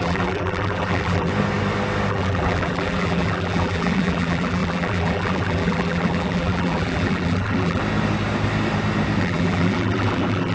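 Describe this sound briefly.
ATV engine running steadily while riding on a paved road, with road noise.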